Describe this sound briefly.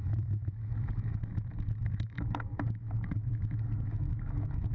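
Steady muffled rumble of wind and vibration on a bike-mounted camera, with rattles and knocks from bumps as a cyclo-cross bike rides over grass and leaf-covered dirt.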